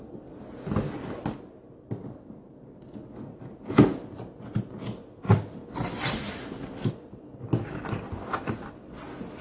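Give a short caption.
Cardboard boxes being handled: a boxed spin mop lifted out of its shipping carton and its lid flap worked open, with scattered scrapes, taps and knocks of cardboard.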